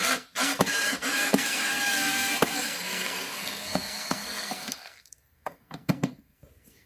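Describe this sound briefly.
Small cordless screwdriver whirring as it backs out Phillips screws from an eBike's plastic frame cover. First comes a short burst.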